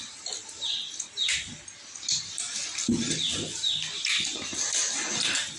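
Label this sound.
chewing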